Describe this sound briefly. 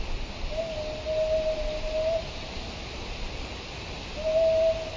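Three drawn-out calls held on one steady mid-range note.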